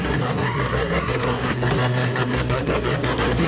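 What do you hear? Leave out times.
Motorcycle engine running and revving with a rapid, even pulsing, amid a noisy crowd.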